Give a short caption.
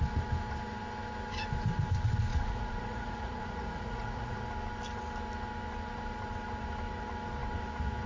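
A steady machine-like hum made of several pitched tones.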